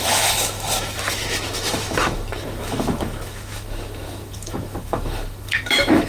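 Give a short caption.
Tableware being handled: a metal fork clinking and scraping in a bowl.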